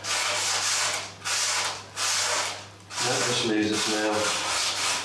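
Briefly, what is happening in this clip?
A foam block rubbed back and forth over transfer paper on a vinyl paint mask, burnishing the mask down onto the surface.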